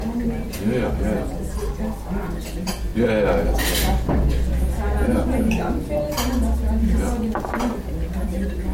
lippstadt, lippischer hof, breakfast room
morning time in the hotel breakfast room. a conversation on the table near by
social ambiences/ listen to the people - in & outdoor nearfield recordings